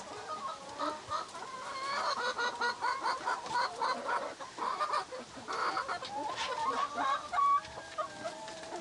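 A flock of brown laying hens clucking as they feed: a continuous run of short, overlapping calls.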